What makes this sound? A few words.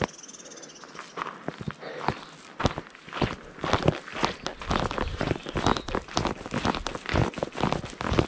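footsteps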